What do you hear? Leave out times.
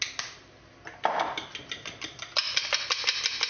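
A fork beating eggs in a glass bowl.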